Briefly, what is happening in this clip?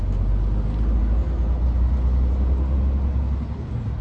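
Scania S500 truck on the move.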